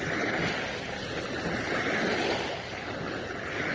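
Small waves washing onto a pebbly shore, swelling and ebbing every couple of seconds, with wind on the microphone.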